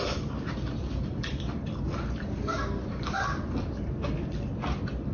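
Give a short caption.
Slurping and chewing of instant ramen noodles eaten with chopsticks: quiet chewing with several short, loud slurps.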